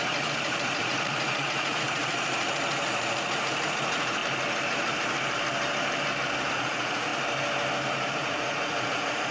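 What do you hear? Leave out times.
XY-OQ-7000A automatic napkin tissue folding machine running in production, with a steady, fast mechanical clatter and whir from its folding and cutting mechanism.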